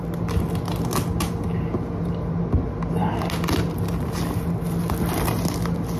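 Clear plastic wrap crinkling and crackling as it is pulled off a boxed Blu-ray set, in scattered sharp rustles.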